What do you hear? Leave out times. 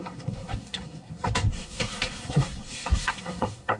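Scattered knocks, clicks and rubbing as the sections of a reclining loveseat are handled behind its back, bolts being fed through holes to join the pieces.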